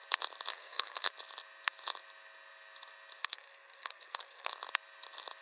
standing with VLF receiver in hand on the highest place of sand career..some usual atmospherics and one tweaker